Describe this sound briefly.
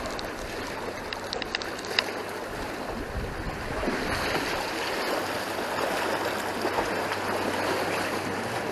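Sea water washing and lapping among concrete breakwater blocks, a steady sloshing wash.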